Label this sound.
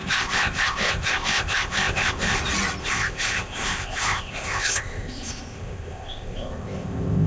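wood cutting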